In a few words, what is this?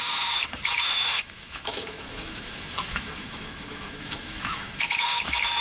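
cordless drill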